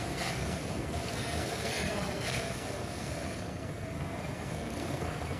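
Racing motorcycles revving at a drag-strip start line: loud engine noise with sharp rev bursts about every half second in the first few seconds, settling into a steady din.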